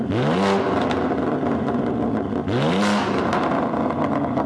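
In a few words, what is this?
car exhaust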